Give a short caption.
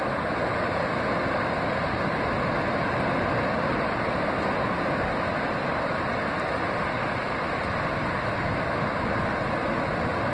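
Ocean surf breaking on an offshore reef, a steady rushing wash of waves.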